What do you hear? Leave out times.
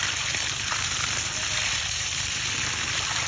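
Water gushing from an open hose end onto bare soil around pepper plants, a steady splashing rush.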